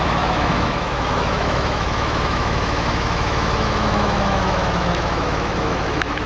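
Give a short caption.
Porsche 911 Carrera's 3.6-litre flat-six engine idling steadily.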